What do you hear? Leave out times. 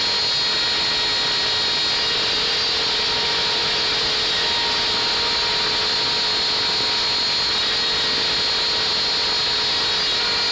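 Small power tool motor running steadily at constant speed, a loud, even whine with no change in pitch.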